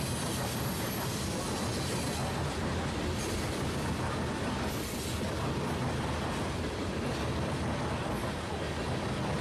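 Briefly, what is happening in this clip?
Freight train's tank cars and covered hoppers rolling past: a steady, loud din of steel wheels on rail.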